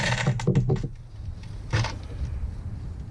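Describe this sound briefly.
Close handling noise of hands working rigid PVC pool pipe fittings and a stiff hose connection.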